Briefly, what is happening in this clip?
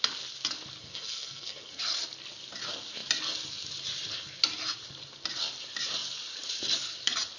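Spice masala sizzling in hot oil in a pan while a spatula stirs and scrapes it around, with irregular scraping strokes over the steady frying hiss. The masala is being fried with freshly added garam masala and chicken masala powder.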